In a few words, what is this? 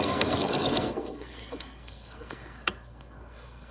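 sewing machine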